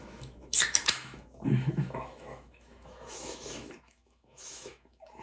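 Eating sounds of people eating hot pockets: mouth noises and chewing, a short hummed sound about one and a half seconds in, and soft hissy breaths or sips near the end. A sharp, loud burst of noise about half a second in is the loudest sound.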